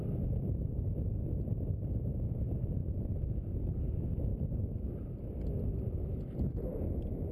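A dogsled running along a snow trail: a steady, low rush of noise from the runners sliding over the snow and the sled moving, mixed with wind buffeting the microphone.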